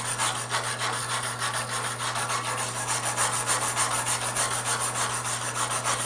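Stainless steel wire brush scrubbing back and forth in rapid, even strokes across a TIG weld on a flat metal bar, cleaning surface contamination off the back side of the weld; the brushing stops shortly before the end.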